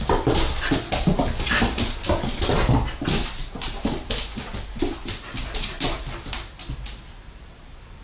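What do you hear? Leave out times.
A Welsh sheepdog's claws clicking in quick, uneven runs on a hard laminate floor as she trots and weaves around a person's legs.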